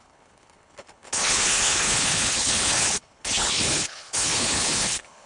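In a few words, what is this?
cordless drill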